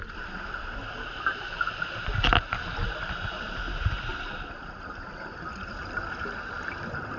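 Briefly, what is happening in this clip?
Underwater sound heard through a camera housing.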